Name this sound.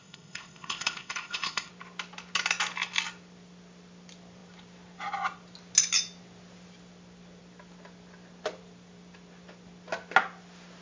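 power drill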